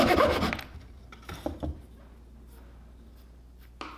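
A fine-toothed handsaw cutting the end off a walnut carving in quick back-and-forth strokes, stopping under a second in as the cut goes through. A few faint clicks follow, then a soft knock near the end.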